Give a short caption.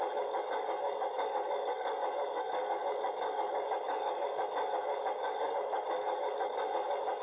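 LGB garden-scale model Mallet locomotive running, heard from on board.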